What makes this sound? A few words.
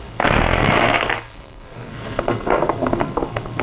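impact wrench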